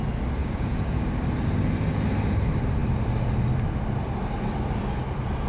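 Steady low rumble of passing road traffic, with an engine hum.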